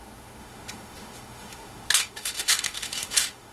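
Small metal washers clicking and clinking against each other and the radio chassis post as they are handled and fitted, in a quick cluster of clicks about two seconds in lasting about a second.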